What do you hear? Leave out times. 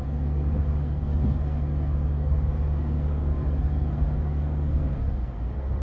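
Car engine and road noise heard from inside the cabin while driving: a steady low drone whose pitch steps up and down a few times.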